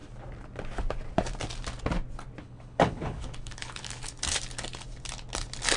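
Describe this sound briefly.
Foil and clear plastic wrapping from a sealed trading-card box crinkling and being torn open by hand, in a run of irregular crackles.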